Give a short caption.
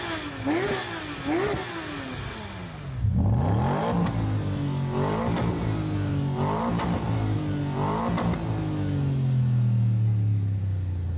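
A sports car engine revved while standing: three quick throttle blips.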